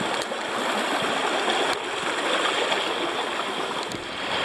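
A small hillside stream babbling and rushing steadily, with a few faint clicks over it.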